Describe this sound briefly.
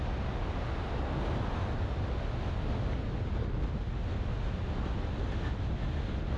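Steady road and wind noise of a car driving: a constant deep rumble under a rushing hiss that never lets up.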